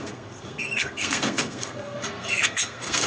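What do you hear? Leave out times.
Caged bird fluttering against the wire mesh of its cage: a run of quick flaps and light taps.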